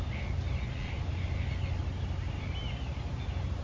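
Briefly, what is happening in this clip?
Many short bird calls and chirps from several birds, scattered throughout, over a steady low rumble.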